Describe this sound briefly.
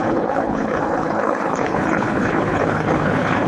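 Firefighting helicopter carrying a water bucket, flying over a forest fire: a steady drone of engine and rotor with several steady low tones in it.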